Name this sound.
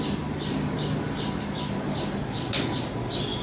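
freezer door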